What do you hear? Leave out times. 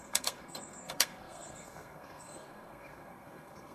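Zbroia Hortitsia .177 pre-charged pneumatic air rifles firing.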